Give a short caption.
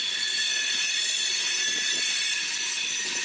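Freight train of covered hoppers and tank cars rolling past, its wheels squealing in several steady high-pitched tones over the rumble of the cars.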